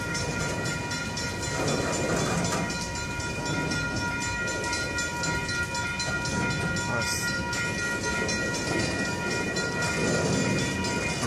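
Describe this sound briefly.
Freight train of loaded flatcars rolling past close by, with a steady rumble of wheels on rail. Several steady high-pitched tones carry on above it the whole time.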